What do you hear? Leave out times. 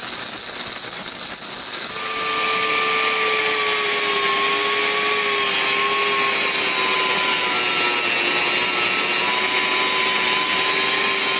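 Handheld rotary tool spinning a sanding drum against welded ball bearings and a steel gear: a steady high motor whine over a grinding hiss, the pitch sagging and recovering as the tool is pressed into the work.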